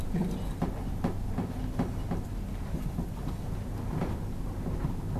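Hands handling wiring and cable ties at a boat's electrical fuse panel: irregular small clicks and rustles over a steady low rumble.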